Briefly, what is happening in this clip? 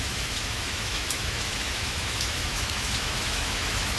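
Torrential monsoon rain pouring onto a waterlogged lawn, a dense steady hiss with scattered sharp ticks, with small hailstones falling in the rain.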